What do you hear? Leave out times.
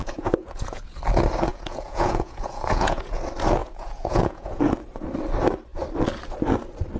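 Person biting and chewing a block of packed purple-and-blue crushed ice: a fast, continuous run of crisp crunches.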